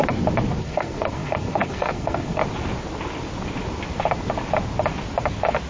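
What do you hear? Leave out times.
Bicycle ride noise.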